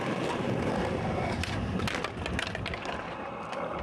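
Skateboard wheels rolling over asphalt, a steady grinding roll with a run of sharp clicks and clacks about halfway through.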